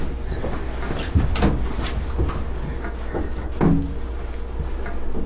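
Light knocks, clicks and rustles as a wet Australian Shepherd is rubbed dry with a towel in a bathtub. There is a brief short squeak about four seconds in.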